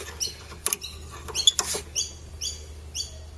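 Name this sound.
bird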